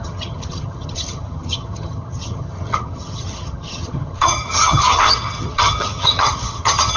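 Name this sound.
sword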